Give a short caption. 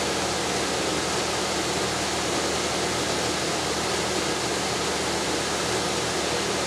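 Pressure washer spraying water onto a combine harvester: a steady hiss of spray with a steady low hum underneath.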